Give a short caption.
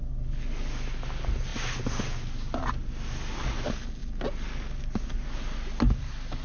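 Cabin sound of a 2007 Mitsubishi Lancer with the 1.6-litre 4G18 engine on the move: a steady low engine and road drone. Scattered sharp clicks and knocks from the cabin and suspension sound over the drone.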